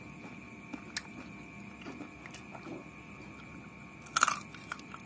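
Close-up eating sounds: a person biting and chewing a piece of chicken, bones included, with soft scattered mouth clicks and one loud crunch near the end.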